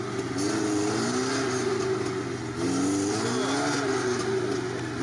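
Lada Niva's engine revving up and down, its pitch rising and falling every second or so, as the car works in deep swamp mud.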